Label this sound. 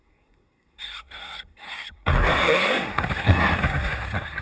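RC boat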